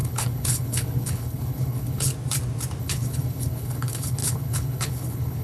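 A deck of tarot cards being shuffled by hand overhand, the cards snapping with sharp clicks about three times a second, over a steady low hum.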